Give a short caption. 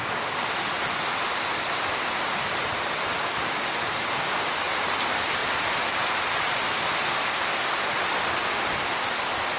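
Steady rain falling on trees, grass and flooded ground, an even hiss that does not let up.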